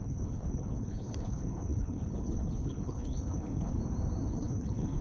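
Steady low rumble with a constant high insect buzz and quick, downward-sweeping bird chirps, some in rapid series.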